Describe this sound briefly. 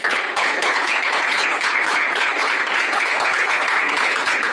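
A small group of people applauding: a few single claps.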